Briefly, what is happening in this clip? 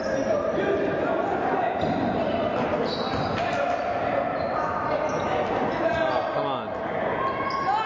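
Basketball dribbled on a hardwood gym floor during a game, with repeated bounces ringing in a large, echoing gym. Indistinct voices run underneath.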